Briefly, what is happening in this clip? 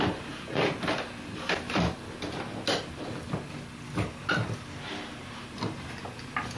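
Irregular clicks, knocks and rustles of bicycle parts and wrapped bundles being shifted and pressed into a hard plastic suitcase, with a few sharper knocks standing out.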